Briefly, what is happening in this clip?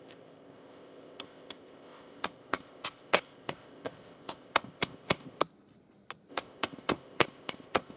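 A hatchet chopping into a wooden stick held upright on a chopping stump.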